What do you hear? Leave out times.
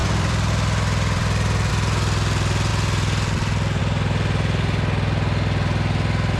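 Kohler KT715 V-twin engine of a Craftsman Z5200 zero-turn mower running at a steady speed, an even unchanging drone, just after a fuel-filter change and fuel treatment.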